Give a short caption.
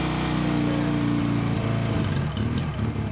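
A Honda Rebel 250's air-cooled parallel-twin engine, just started on choke, running at a steady fast idle on its freshly rebuilt carburetor.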